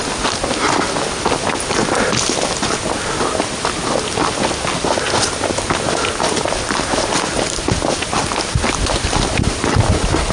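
Footsteps on a loose, stony dirt trail: irregular crunches and clicks of stones and dry debris underfoot as someone walks, with a few low bumps near the end.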